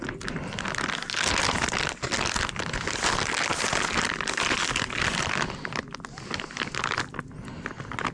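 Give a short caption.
Plastic food packaging and bags crinkling and rustling in repeated bursts as groceries are handled and pulled from a cooler.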